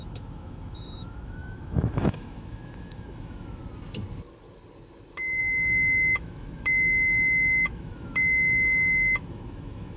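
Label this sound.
warning chime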